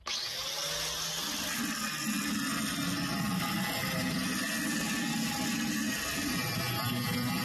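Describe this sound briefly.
Corded Makita angle grinder with a cut-off disc spinning up.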